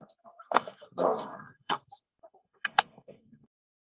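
Short, irregular animal calls coming through a video-call microphone, several in a row over about three seconds, then cut off abruptly by the call's audio gating.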